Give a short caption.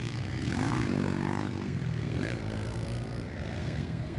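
Motocross dirt bikes racing over the jumps of a dirt track, their engines revving up and dropping back again and again as the riders work the throttle, with bikes overlapping as one passes and the next comes on.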